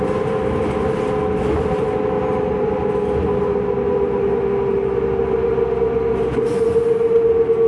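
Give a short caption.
A 2005 New Flyer D40LF diesel transit bus heard from inside the cabin: a steady high whine over engine and road rumble.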